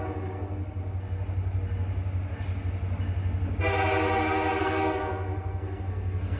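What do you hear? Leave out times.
Multi-note air horn of a CN EMD SD70M-2 diesel freight locomotive sounding for a grade crossing.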